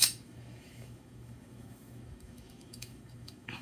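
Plastic Beyblade top being fitted onto its plastic launcher by hand. There is one short loud scrape near the start, then a few faint plastic clicks.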